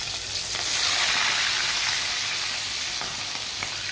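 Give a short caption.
Bone-in meat pieces deep-frying in hot oil in a wok.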